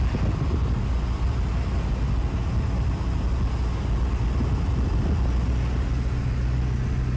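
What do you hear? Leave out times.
Cabin noise of a moving vehicle: a steady low engine and road drone with tyre and wind hiss over it.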